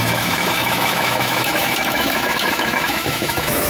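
Hand-held electric drill with a mixing paddle churning mortar in a bucket, its motor running steadily with a few sharp clicks. Near the end it gives way to the hiss of a pressure washer spraying.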